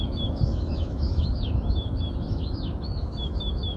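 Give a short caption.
Garden songbirds singing.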